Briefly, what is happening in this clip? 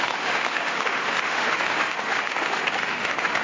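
Large banquet audience applauding.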